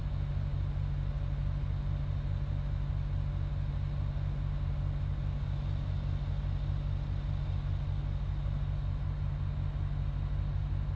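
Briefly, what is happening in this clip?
MAN TGX 18.470 truck's 12.4-litre straight-six diesel idling steadily, heard from inside the cab with the truck standing still.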